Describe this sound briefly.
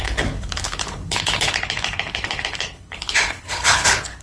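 Sachets of pectin crinkling and tearing open, and pectin powder being stirred into sugar in a bowl: a run of short scrapes and rattles with pauses between.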